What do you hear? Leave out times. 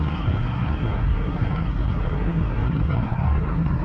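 Steady low rumble of outdoor background noise, with faint thin tones coming and going above it.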